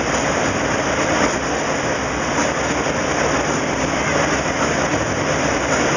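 Motorboat running at towing speed: a steady rush of churning wake water over the engine's low drone.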